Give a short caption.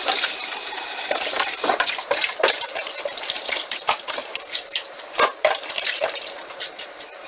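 Tap water running into a stainless steel sink while hands swish and squeeze salted napa cabbage leaves in the water, rinsing out the excess salt, with clatter from handling a plastic colander.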